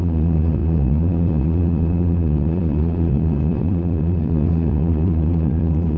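Cabin noise of an Airbus A320-214 in the climb after takeoff: a steady, loud rumble from its CFM56-5B engines at climb thrust and the airflow past the fuselage, with a thin steady high whine above it.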